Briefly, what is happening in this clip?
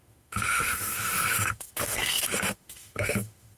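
Handling noise as a 360 camera is moved down under the bridge.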